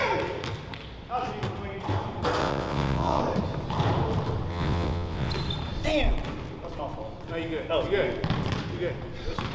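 A basketball being dribbled on a hardwood gym court, its bounces mixed with players' voices in the gym.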